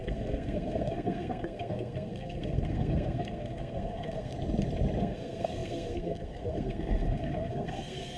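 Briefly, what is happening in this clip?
Underwater sound through a diving camera's housing.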